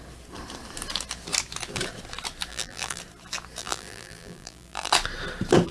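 Foil wrapper of a trading-card pack crinkling and tearing as it is opened by hand: faint scattered crackles, then two sharper crackles near the end.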